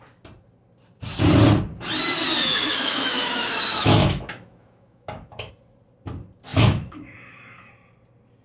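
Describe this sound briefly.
Cordless drill with a half-inch socket driving the TV wall mount's lag bolts into the wall. It runs in three long pulls and many short bursts, and its motor pitch falls during each long pull as the bolt draws tight under load.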